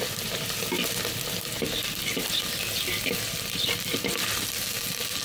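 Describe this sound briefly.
Spices and river crab pieces sizzling as they fry in oil in a clay pot, with a steel spoon stirring and scraping against the pot.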